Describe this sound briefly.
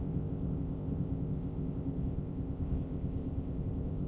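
Steady low road rumble of a car driving on a snow-covered highway, heard inside the cabin: engine and tyre noise with a faint steady hum.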